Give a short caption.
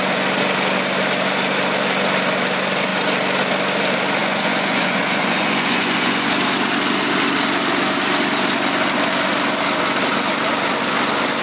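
1991 Tecumseh 4 HP single-cylinder four-stroke lawn mower engine on a Craftsman Eager-1 running steadily at speed, freshly revived after its carburetor and fuel tank were cleaned.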